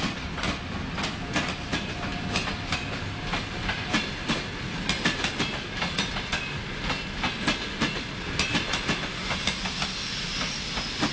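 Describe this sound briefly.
Passenger coaches of a departing train, hauled by an EP1M electric locomotive, rolling past with a continuous rumble. Their wheels clack over the rail joints in a dense, uneven run of knocks.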